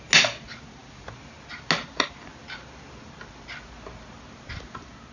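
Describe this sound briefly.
A metal spoon clicking and knocking against a mixing bowl and a plastic tub as thick whipped ice-cream mixture is scraped out.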